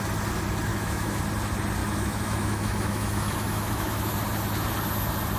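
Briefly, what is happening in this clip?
Morbark 3200 horizontal track grinder running, its large diesel engine droning steadily at a constant pitch while it grinds brush.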